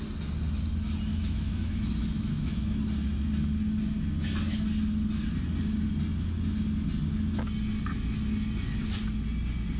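Steady low rumble with a constant hum under it. A plastic bag rustles at the start, and a few brief clicks and rustles from handling the bag and the food box follow later.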